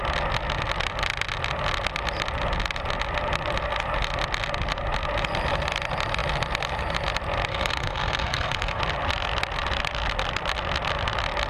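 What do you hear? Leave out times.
Steady wind and road noise from a camera mounted on a racing bicycle riding at speed in a group of cyclists: wind buffeting the microphone over the hum of the tyres on tarmac.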